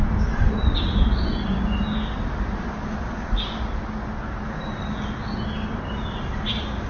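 Outdoor city street ambience: a steady low rumble of traffic with a faint hum, and a few short high bird chirps about a second in and again near the end.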